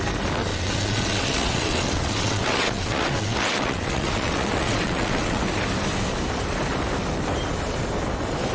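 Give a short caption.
Wind buffeting a motorcycle rider's microphone at road speed, with the Bajaj Pulsar's engine running underneath. The wind noise is loud and steady.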